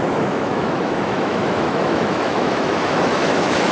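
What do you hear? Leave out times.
Sea surf breaking and washing up a sandy beach, a steady rush of waves.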